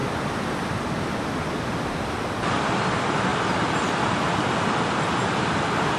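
Steady rushing of mountain water, an even hiss with no rhythm, that jumps abruptly louder and brighter about two seconds in.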